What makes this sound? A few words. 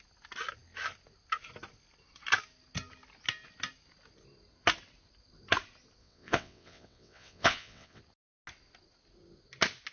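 knocks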